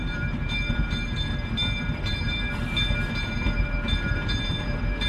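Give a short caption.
Small Plymouth gasoline locomotive with a cabin car rolling along jointed track, its engine a low rumble under clicking wheels.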